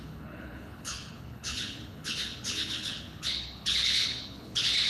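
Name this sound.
sparrow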